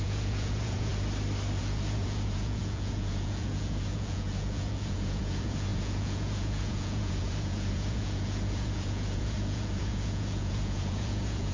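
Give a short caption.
Multicrop thresher running under load as crop is fed into it.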